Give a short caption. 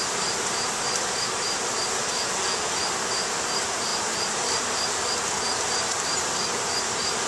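Bees flying at the entrance of their nest in a hollow tree, a steady faint hum.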